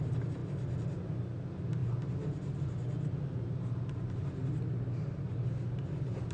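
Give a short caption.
Light scratching and small ticks from a hand tool working at a surface, over a steady low hum.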